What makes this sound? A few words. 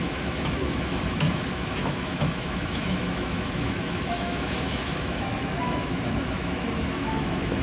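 kitchen ambience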